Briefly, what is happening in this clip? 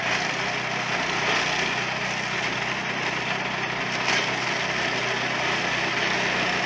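The small engine of a walk-behind mini corn combine harvester running steadily while the machine picks ears from standing corn, with a continuous crackle of breaking stalks and husks.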